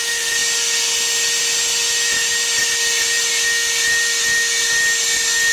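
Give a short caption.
Spindle of a homemade CNC router running at speed while its bit carves a groove into a wooden board: a steady whine over a constant hiss of cutting.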